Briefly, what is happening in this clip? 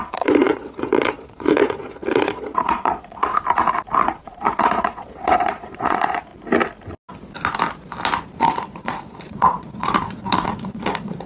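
Close-miked biting and chewing of hard lumps of eating chalk, a chunk later coated in brown clay: a quick, uneven run of sharp crunches with softer grinding chews between them.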